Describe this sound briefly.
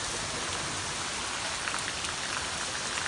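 Steady rain falling on wet paving and the street, an even hiss that holds without a break.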